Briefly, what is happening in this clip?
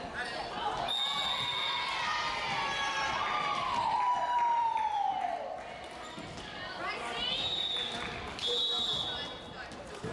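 Players' voices calling out and sneakers squeaking on a hardwood sports-hall floor, with scattered thuds, in a large echoing hall.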